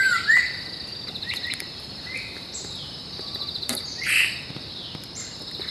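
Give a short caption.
Wild birds calling in the forest canopy.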